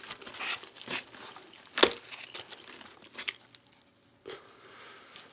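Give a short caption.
Close-miked chewing and crunching of pizza, with irregular crisp crust crunches and wet mouth sounds.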